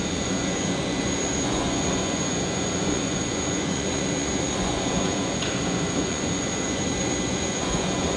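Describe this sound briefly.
Doosan PUMA 2600SY II CNC lathe running a drilling cycle in 316 stainless steel with a Kennametal SGL drill and coolant spray: a steady machining noise with a constant high-pitched whine over it. The drill sounds healthy, still going strong at about 400 holes.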